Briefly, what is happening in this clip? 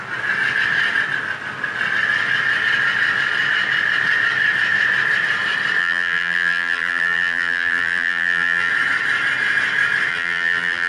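HO-scale Korea Brass U25C model diesel locomotive with a TCS WOWsound decoder, pulling a long freight train: the decoder's diesel engine sound from the locomotive's small speaker runs together with a steady rattle of the wheels rolling on the track.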